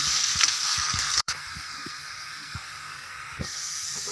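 Sliced onions frying in hot ghee in a pan, a loud steady sizzle that cuts off abruptly about one and a half seconds in. It is followed by a much quieter sizzle with occasional small crackles as the onions brown.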